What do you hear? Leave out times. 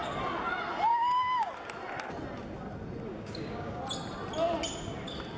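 Live basketball game in a gym: a basketball bouncing on the court among spectators' and players' voices and shouts.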